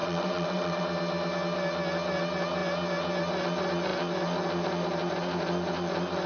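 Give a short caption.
Tricopter's three electric motors and propellers whining at flight throttle, heard from the onboard camera.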